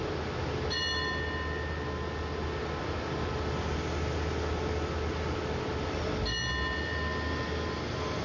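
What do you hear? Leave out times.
Diesel multiple-unit express train idling at the platform.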